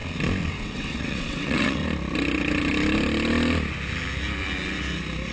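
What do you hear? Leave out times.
Dirt bike engine revving up and falling off again and again as it is ridden around a motocross track, heard from the rider's helmet camera with wind rush and rattle.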